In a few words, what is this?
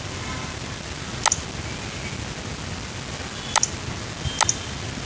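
computer mouse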